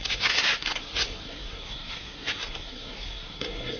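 Hands handling a piece of EPP foam with a control horn glued in: scattered light clicks and scratchy rubbing of foam against fingers, with a brief faint squeak near the end.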